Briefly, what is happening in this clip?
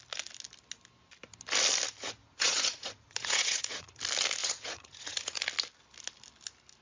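Hands squeezing and pressing crunchy slime, giving repeated crackling crunches.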